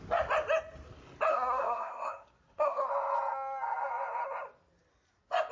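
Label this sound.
dog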